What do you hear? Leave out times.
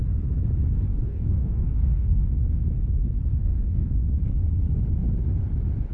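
Wind buffeting the microphone in gusts.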